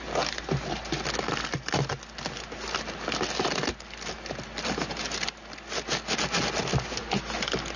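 Plastic bag crinkling and cardboard rustling as hands pull at plastic-wrapped kit parts taped inside a cardboard box, with irregular crackles, scrapes and a few sharp clicks.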